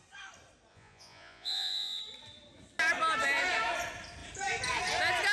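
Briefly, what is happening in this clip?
Basketball being dribbled on a hardwood gym floor during a children's game, with echoing shouts and high squeals from the court.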